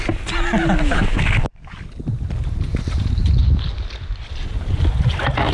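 Laughter for a little under two seconds, then after an abrupt cut a low, steady rumble of wind buffeting the microphone, with faint scattered ticks.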